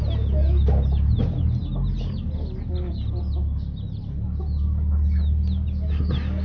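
A flock of young chicks peeping continuously, many short high chirps overlapping, over a steady low rumble.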